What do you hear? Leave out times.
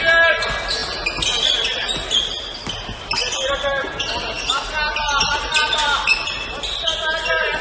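A basketball being dribbled on a hardwood court during play, amid players' and spectators' voices and calls in a large gym.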